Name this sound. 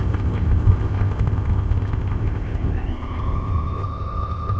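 siren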